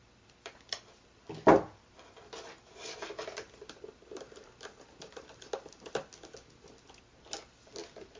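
Hands working insulated electrical wires and small plastic fittings on a control wiring board: scattered light clicks, scratches and rustles, with one sharper knock about one and a half seconds in.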